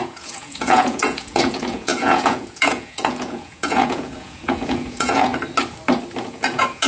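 Cashews frying in oil and ghee in a metal kadai, a metal ladle stirring and scraping against the pan in quick repeated strokes over a light sizzle.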